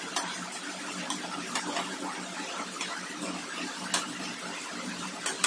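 A slotted metal spatula stirring a simmering vegetable curry in a stainless steel pan, clinking sharply against the pan about once a second over a steady hiss.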